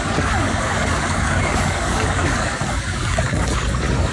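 Small waves lapping gently at a sandy shore, a steady wash of water with a low rumble of wind on the microphone.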